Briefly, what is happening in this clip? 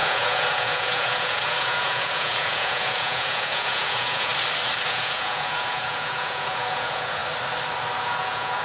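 HO-scale model GG1 electric locomotive and its train running fast on sectional track, wheels clattering over the rail joints with a steady hum beneath.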